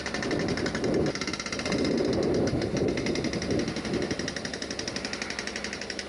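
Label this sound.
wind noise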